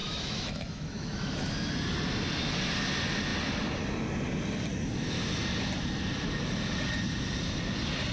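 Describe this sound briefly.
Delta Airbus A330-300's jet engines spooling up for takeoff.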